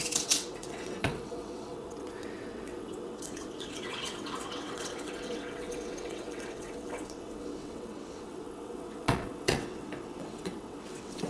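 Hot coffee poured from a glass carafe into a mug, a steady liquid stream filling the cup. Clinks as the carafe is lifted off the warming plate near the start, and two sharp knocks as it is set back down about nine and a half seconds in.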